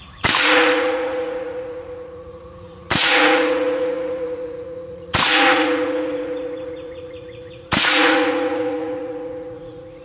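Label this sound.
rifle gunshots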